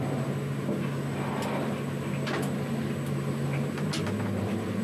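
Tower crane's electric drive humming steadily, heard from high on the crane, with a few sharp clicks; the hum drops to a lower pitch about three and a half seconds in.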